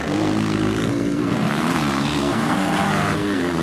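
Motocross dirt bike engines revving during a race, their pitch rising and falling repeatedly as the throttle is opened and closed.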